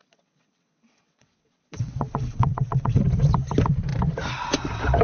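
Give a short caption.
Cordless DeWalt impact driver hammering as it backs a screw out of a wooden chopping block.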